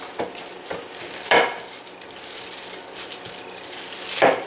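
Bare hands squeezing and kneading a wet salmon patty mixture of canned salmon, egg and breadcrumbs on a plate. There are two loud squelches, about one and a half seconds in and near the end, with fainter squishing between.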